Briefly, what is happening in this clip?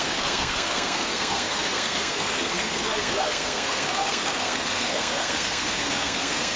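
Rancheria Falls, a waterfall cascading over rock, giving a steady, unbroken rush of falling water.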